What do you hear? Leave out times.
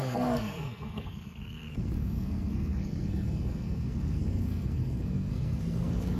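Car engines running, with a steady low rumble.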